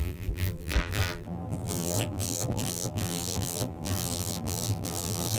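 Cucumber being cut: repeated rasping scrapes of a blade on the cucumber, with a couple of knocks in the first second or so.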